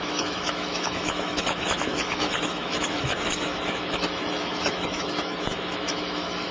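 Scattered light clicks and taps of playing cards and hands on a tabletop, the sharpest about two and a half seconds in, over a steady low electrical hum.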